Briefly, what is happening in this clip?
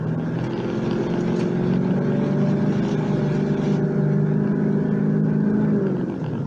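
Four-wheel drive's engine pulling along a muddy dirt track.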